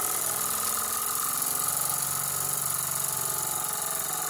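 Jensen #70 model live steam engine running steadily with a rapid, even chuff from its oscillating cylinder, the boiler not yet near full pressure.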